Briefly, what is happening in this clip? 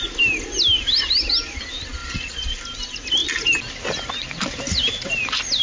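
Birds chirping in quick runs of short, curving whistled notes, with scattered soft clicks and rustles from footsteps and firewood branches dragging along a dirt path.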